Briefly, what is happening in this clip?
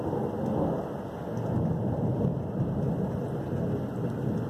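Thunder rumbling.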